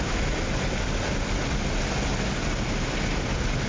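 Dodge car's V6 engine driven at speed, its running mixed with road and wind noise as heard from inside the cabin; loud and steady.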